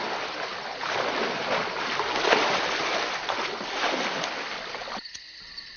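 Water splashing and sloshing in a shallow lake, swelling in surges about every second and a half. It cuts off suddenly about five seconds in, leaving a steady high chirring of insects, with one sharp click near the end.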